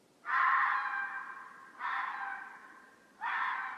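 Red fox calling: three harsh screams about a second and a half apart, each loud at the start and trailing off. It sounds like someone in pain.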